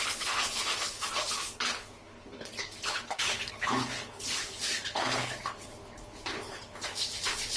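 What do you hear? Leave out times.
Hand scrub brush scrubbing a tiled bathroom floor in long stretches of quick back-and-forth strokes, broken by short pauses.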